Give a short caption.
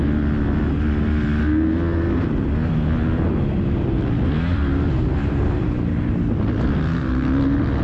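Several motocross bikes racing, their engines revving up and down with many pitches rising and falling over one another.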